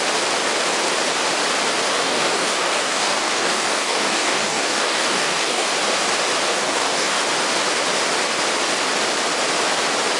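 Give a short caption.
A thin waterfall splashing down onto boulders close by, over a rocky mountain stream rushing below, making a steady, unbroken hiss of falling and running water.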